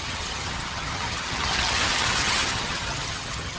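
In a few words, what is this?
ocean waves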